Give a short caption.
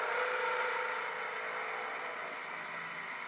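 Emco F1 CNC milling machine's spindle running with a steady whine.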